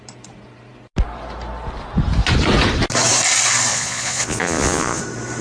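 A single mouse click, then dry cereal poured from a box into a bowl, a dense rattling patter of flakes lasting a couple of seconds and dying out about four and a half seconds in.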